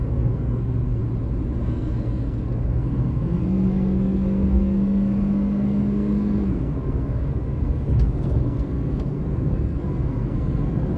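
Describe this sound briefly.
Car at highway speed heard from inside the cabin: steady road and tyre rumble under the engine's drone.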